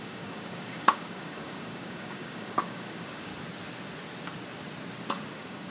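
Tennis balls struck by rackets in a baseline rally: three sharp pops, about a second, almost three and five seconds in, the first the loudest, with a fainter tap just before the last.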